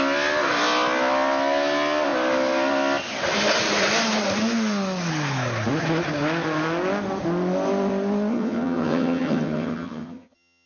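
Rally car engine at full throttle, its note climbing through the gears with brief breaks at each shift. Midway the note drops steadily for about two seconds, then climbs hard again. The sound cuts off suddenly near the end.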